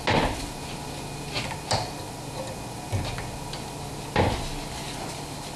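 Sharp metal clicks and clinks, about three main ones a couple of seconds apart with a few lighter ticks between, as snap-ring pliers work a snap ring onto a Dana 44 knuckle's lower ball joint.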